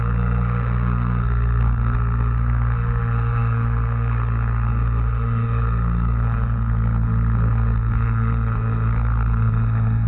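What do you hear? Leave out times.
Sea-Doo XP personal watercraft running at a steady speed: a constant low engine drone with water and wind rushing past, unchanging throughout.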